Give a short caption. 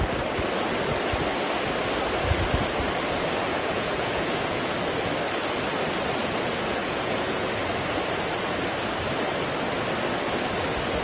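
Steady rush of flowing water, even and unbroken.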